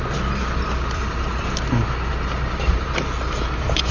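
A steady low rumble with a few light clicks and taps as the car's fabric roller sunshade is handled and folded.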